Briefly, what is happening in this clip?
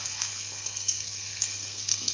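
Eggs frying in hot oil in a pan.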